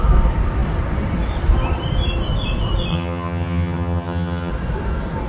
stairs to the riverfront from Koroška cesta, Maribor, Slovenia - local ambiance with cafe and bridge
from this vantage point overlooking the river, sounds from the local housing estate, the café within it, and traffic from the bridge over the river in the distance were all audible
16 June 2012, ~14:00